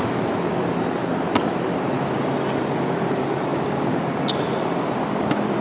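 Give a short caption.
Basketballs knocking on a hardwood gym floor, a few sharp single bounces, with a couple of short sneaker squeaks, over a steady rush of air from large drum fans.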